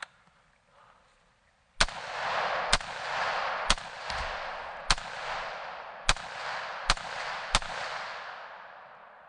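Seven semi-automatic rifle shots from a .308 PSA AR-10 fired through a 7-inch aluminium baffle-style muzzle brake. The shots come about a second apart, starting about two seconds in. Each is really loud and followed by a long rolling echo that dies away after the last shot.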